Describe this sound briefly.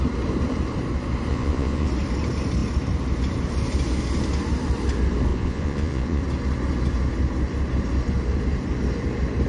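Diesel engines of heavy earthmoving machines running with a rough low rumble.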